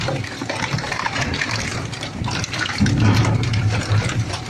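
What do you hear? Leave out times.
Twin-shaft plastic shredder with a 20 HP motor running, its cutter discs crushing and tearing polyethylene jugs.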